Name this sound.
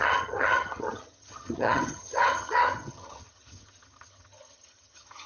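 dog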